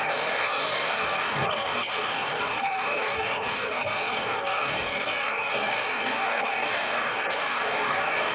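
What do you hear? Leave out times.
RevAir reverse-air hair dryer running steadily on a raised setting, drawing a section of damp hair into its wand.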